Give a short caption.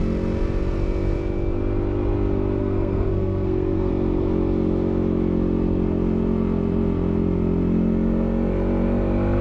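Yamaha MT-15 motorcycle's single-cylinder engine running steadily while riding down a steep road, its pitch drifting gently up and down with the throttle.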